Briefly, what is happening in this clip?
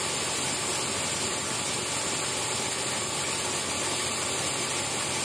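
Log band sawmill running steadily, its motor and blade giving an unchanging machine drone at a constant level.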